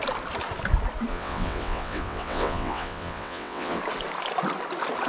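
Water lapping and trickling, with scattered light clicks and knocks throughout.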